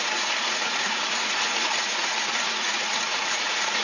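Motorised Corona hand grain mill, turned by an old 18 V cordless drill motor run from a 12 V supply in low gear, grinding grain with a loud, steady mechanical grinding noise.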